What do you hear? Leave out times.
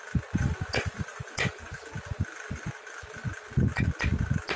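Thin steel hand chisel cutting and scraping into a carved hardwood dome, heard as short irregular clusters of sharp clicks, over a steady hum.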